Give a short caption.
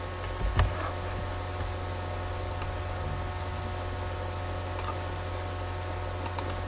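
Computer mouse clicking now and then over a steady low hum.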